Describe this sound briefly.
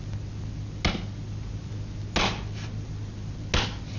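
Domino tiles slapped down one at a time on a concrete slab.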